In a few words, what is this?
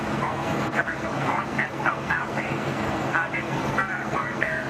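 fire engine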